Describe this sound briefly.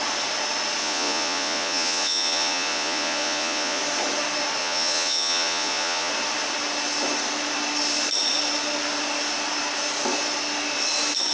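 Marchesini MA 50 horizontal cartoner running.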